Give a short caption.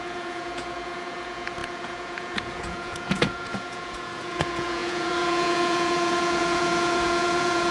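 Antec Kühler H2O 920 liquid cooler's stock radiator fans running at full ramp, about 2,300 RPM: a steady rush of air with a clear hum tone, which sounds like a jet engine.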